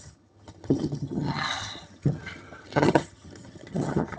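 Cardboard scraping and rustling with a few short knocks as a large headphone box is worked out of its tight cardboard sleeve by hand.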